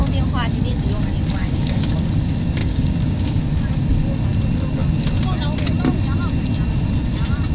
Taipei Songshan Airport, Taiwan - Into the aircraft
Into the aircraft